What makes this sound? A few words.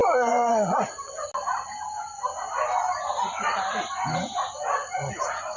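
dog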